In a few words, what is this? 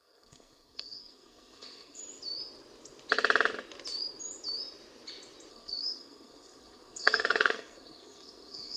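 woodpecker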